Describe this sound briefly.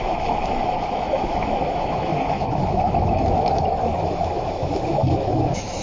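Scuba diver breathing through a regulator, heard underwater.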